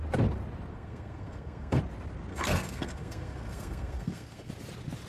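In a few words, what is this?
knocks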